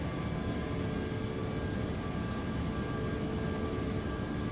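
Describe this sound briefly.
Steady jet airliner noise on final approach: a constant rush of engine and airflow noise with several steady whining tones held at one pitch.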